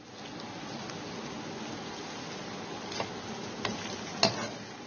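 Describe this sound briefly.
Minced meat frying over high heat in a dark frying pan: a steady sizzle.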